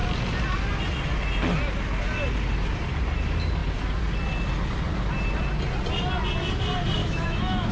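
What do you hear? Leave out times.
Busy city street traffic: road vehicles running with a steady low rumble.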